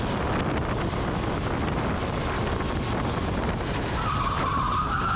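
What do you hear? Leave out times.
Rental kart at race speed heard from its onboard camera: loud, steady wind noise over the kart's engine.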